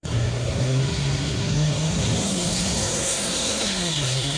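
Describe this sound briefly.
Diesel pro farm pulling tractor at full throttle, dragging a weight-transfer sled.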